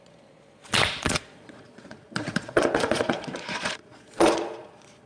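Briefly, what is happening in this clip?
Plastic packaging of frozen chorizo being handled, crinkled and cut open with scissors, with sharp clicks and knocks of the sausages and utensils against a glass bowl.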